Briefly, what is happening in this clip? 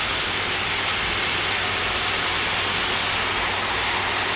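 Airbus A330-200's twin jet engines running at taxi idle as the airliner rolls past.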